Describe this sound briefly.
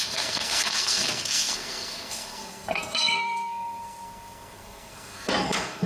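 White ceramic bowls handled and knocked together: shuffling and scraping.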